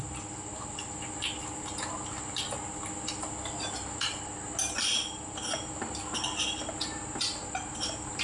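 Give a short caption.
Metal spoon and chopsticks clinking and scraping against ceramic plates and bowls while eating.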